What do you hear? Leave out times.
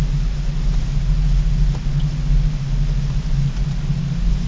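Moving cable car cabin: a steady low rumble.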